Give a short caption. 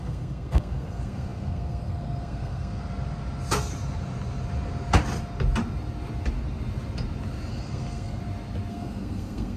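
Steady low hum inside a TGV Duplex double-deck train car.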